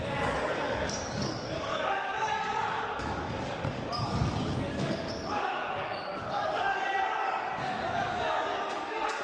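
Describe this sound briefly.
Futsal players shouting to one another, the voices echoing in a large sports hall, with the thuds of the ball being kicked and bouncing on the wooden floor.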